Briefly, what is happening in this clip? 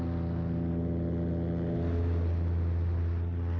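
Paramotor engine and propeller running in flight, the engine note rising and falling several times as the revs change.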